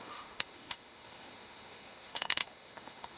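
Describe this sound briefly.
Hands working a new rubber O-ring onto a plastic oil filter housing cap.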